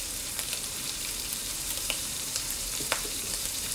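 Torn corn tortilla pieces and smoked ham frying in a skillet: a steady sizzle with scattered small crackling pops, one sharper pop about three seconds in.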